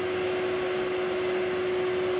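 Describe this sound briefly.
Vacuum pump running steadily and smoothly: an even machine hum with one strong constant tone.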